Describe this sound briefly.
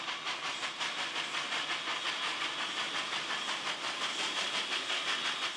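SNCF 141 R Mikado two-cylinder steam locomotive working hard, its exhaust beating in a fast, even rhythm with a hiss of steam.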